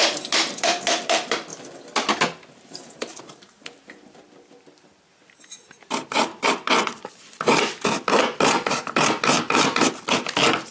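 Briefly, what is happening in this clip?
A whole coconut being cracked open with a series of sharp knocks over a stainless-steel sink.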